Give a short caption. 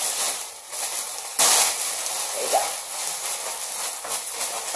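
Plastic bubble wrap and packing tape crinkling and crackling as a parcel is unwrapped by hand.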